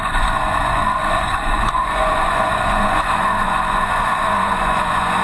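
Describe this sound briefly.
Winged dirt-track modified race car's engine running hard, heard from inside the car, its pitch rising and falling over and over as it laps the track.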